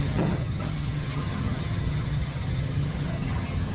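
Busy market background: a steady low rumble under faint chatter of voices, with no one close to the microphone speaking.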